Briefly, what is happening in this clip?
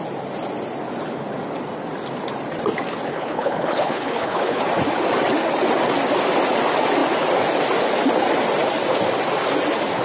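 Sea water sloshing and lapping against a steel ship's hull and the boat, a steady rush of water noise.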